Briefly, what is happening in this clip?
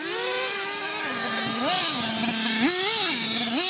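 Radio-controlled off-road buggies' small high-revving engines, several at once, repeatedly revving up and dropping back as the cars race around a dirt track.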